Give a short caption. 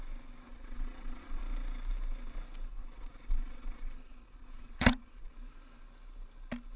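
KTM dirt bike engine running at a steady, moderate pitch, heard from a camera mounted on the bike, with low rumble on the microphone.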